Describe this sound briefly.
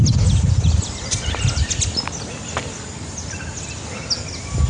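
Outdoor ambience.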